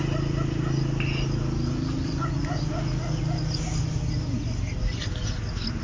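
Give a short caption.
Rural outdoor ambience.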